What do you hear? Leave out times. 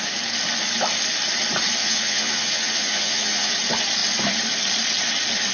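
Kitchen faucet running steadily into a stainless steel sink, the stream splashing onto cedar planks as the sink fills to submerge them, with a few faint ticks.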